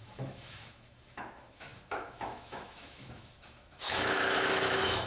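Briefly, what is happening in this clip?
Yellow cordless drill driving screws into a wooden frame in three runs.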